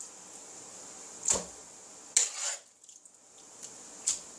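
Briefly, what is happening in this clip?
Metal serving spoon scraping and knocking against a bowl as thick chicken pot pie filling is stirred and scooped into a pie crust. About half a dozen separate scrapes and clacks sound over a steady faint hum.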